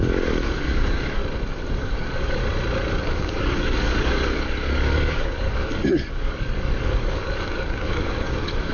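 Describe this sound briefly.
Hero Xpulse 4V single-cylinder motorcycle engine running while being ridden.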